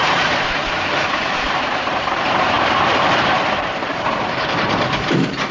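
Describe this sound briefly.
Double-decker bus engines running, steady and loud.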